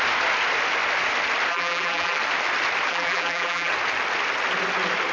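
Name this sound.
applause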